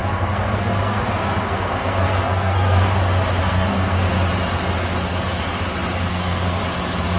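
Steam tank locomotive rolling slowly: a steady hiss with a low hum and no distinct chuffs.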